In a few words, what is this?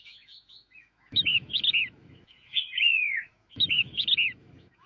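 bulbul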